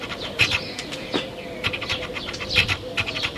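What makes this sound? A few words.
fabric rustling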